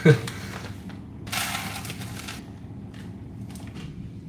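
Dry oats poured from a bag into a glass bowl: a light knock, then a rushing patter of flakes lasting about a second.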